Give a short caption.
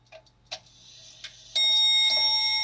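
Hermle brass ship's bell clock striking ship's bells as its hands are advanced. It gives four series of bright bell strikes.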